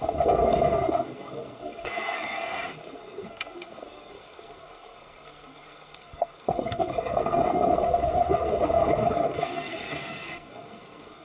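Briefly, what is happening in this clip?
Scuba diver breathing through a regulator, heard underwater.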